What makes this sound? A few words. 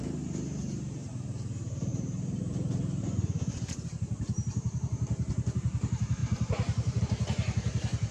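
engine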